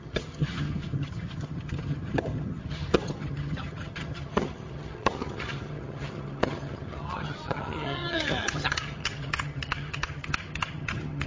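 Soft tennis doubles rally: the soft rubber ball is struck by rackets in sharp pocks about once a second, starting with a serve. Players call out, with a drawn-out shout about two-thirds of the way through.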